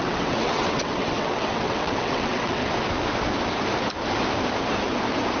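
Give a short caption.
Fast, flood-swollen muddy river rushing steadily over rocks.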